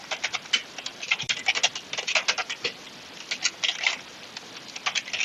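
Computer keyboard typing, faint: a run of quick, separate key clicks, with a short pause about two and a half seconds in.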